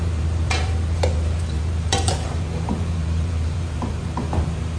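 Metal cooking utensils clinking and scraping against a large metal pot while stir-frying pancit canton noodles, with about eight irregular clicks as the noodles are tossed.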